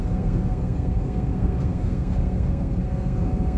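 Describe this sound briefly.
Scania DC9 five-cylinder diesel engine running steadily, heard from the rear of the bus's passenger cabin: a constant low rumble with a faint steady whine over it.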